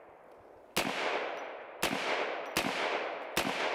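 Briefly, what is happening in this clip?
Five semi-automatic rifle shots from an AR-style rifle chambered in .458 SOCOM, firing 300-grain soft-point rounds.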